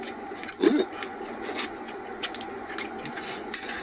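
A man biting and chewing a forkful of brisket and biscuit, with small mouth clicks over a steady background hum. A brief pitched vocal sound comes about a second in.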